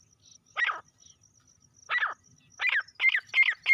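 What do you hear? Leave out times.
Female grey francolins calling.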